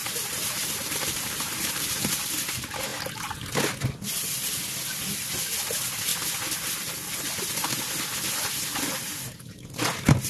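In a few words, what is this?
water tap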